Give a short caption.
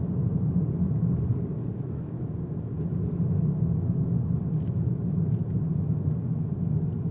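Steady low drone of a car's engine and tyres heard from inside the cabin while driving.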